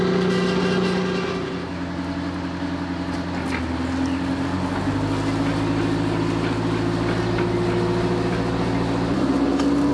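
The Grant tank's Detroit Diesel 8V71T engine running during a load test. Its pitch drops about a second in and shifts again a couple of times, with a few faint clicks.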